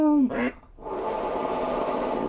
While a hen mallard guards her ducklings in the middle of my pond 2 cats argue. They might have been responsible for the losses to the brood over this week.